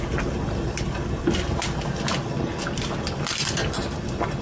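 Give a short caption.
A pot of tomato sauce with meatballs bubbling at a boil, with occasional sharp knocks and clicks as a wooden spoon stirs dry spaghetti into it.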